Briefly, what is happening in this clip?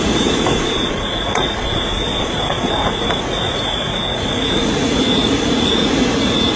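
Night insect chorus: a high-pitched chirr that pulses in even beats over a low hiss.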